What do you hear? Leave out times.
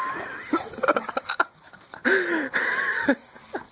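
Two dogs play-fighting, a small dog and a larger brindle-and-white dog, making growls and short pitched vocal noises in several separate bouts.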